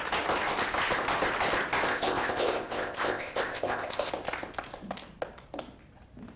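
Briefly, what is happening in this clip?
Small audience applauding.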